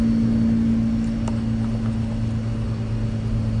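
Steady low mechanical hum from a running motor or machine, even in pitch throughout, with a couple of faint clicks about one and a half seconds in.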